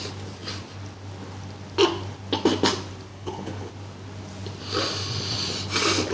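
A face being rinsed with water: a few light knocks about one and a half to two and a half seconds in, then about a second of splashing near the end, over a low steady hum.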